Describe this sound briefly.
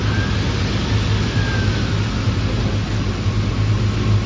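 2014 Audi A8 engine running with the car up on a lift and its wheels driven in gear: a steady low engine hum.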